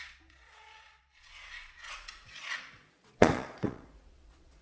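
Bent steel barbecue-fork tines, weighted with a 2 lb dumbbell, scraping across the coating of a granite-coated aluminum frying pan in several strokes. About three and a half seconds in come two loud clunks as the weighted fork is set down on the stone countertop.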